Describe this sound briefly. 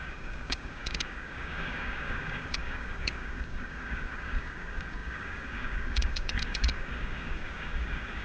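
Mountain bike ridden fast along a dirt singletrack: steady rumble of knobbly tyres on the trail and wind on the bike-mounted microphone, with scattered sharp clicks and rattles from the bike over bumps.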